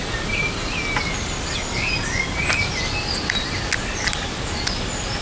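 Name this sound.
outdoor ambience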